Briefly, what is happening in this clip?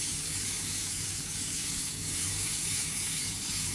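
Airbrush spraying paint with the regulator set to 15 psi.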